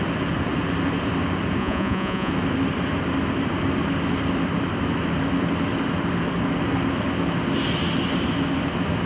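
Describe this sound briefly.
Electric passenger train running steadily, with a continuous rumble and a low steady hum.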